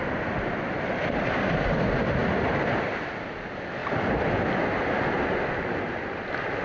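Small surf waves breaking and washing up a sandy beach. The wash swells louder about one and a half seconds in and again about four and a half seconds in, easing off in between.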